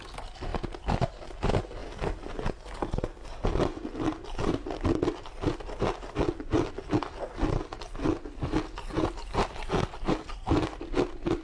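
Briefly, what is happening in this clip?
Person biting and chewing chunks of frosty shaved ice: a dense, steady run of crisp crunches and cracks.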